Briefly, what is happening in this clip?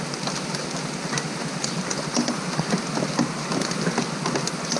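Steady rain falling, with drops hitting a hard surface in sharp, irregular ticks.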